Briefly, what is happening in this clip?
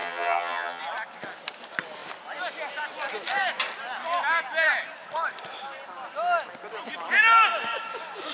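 Voices shouting across an outdoor soccer field as players and the sideline call out during play.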